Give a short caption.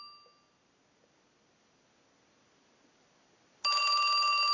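Western Electric Trimline wall telephone's newly replaced bell ringing in on a standard ring cycle.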